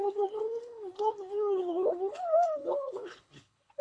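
A long, wavering voice-like call, its pitch bending up and down, held for about three seconds before stopping shortly before the end.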